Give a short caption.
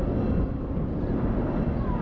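Narrow-gauge passenger train running steadily along the track, heard from aboard: a continuous loud rumble of the wheels and cars.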